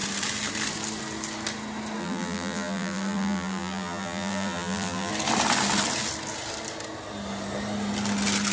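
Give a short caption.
Vacuum cleaner running with a steady motor hum.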